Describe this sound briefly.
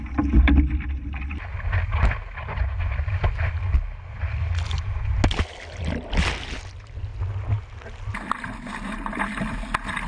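Wind buffeting the microphone of a camera on a small sailing dinghy, a heavy rumble with water splashing and slapping against the hull.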